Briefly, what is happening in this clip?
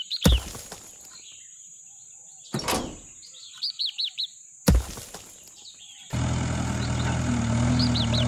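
Small concrete beams knocking against a plastic toy truck bed as they are handled one at a time, about eight sharp knocks, with birds chirping in bursts between them and a steady high hiss behind.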